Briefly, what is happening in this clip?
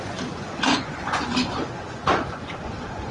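Several separate sharp plastic clicks and knocks as a motorcycle's plastic headlight housing is handled and an H4 LED bulb is fitted into it.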